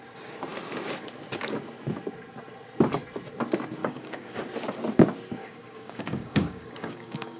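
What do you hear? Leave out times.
Scattered knocks, rubbing and rustling of a phone being handled and carried about.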